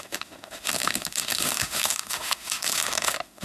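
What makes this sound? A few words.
paper wrapper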